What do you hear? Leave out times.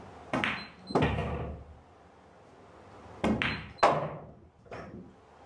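Pool balls clacking on a table, three shots in turn. Each is a sharp cue-tip strike followed moments later by a louder ball-on-ball click and a low thud as balls run and drop.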